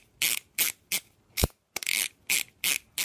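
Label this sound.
insulin pen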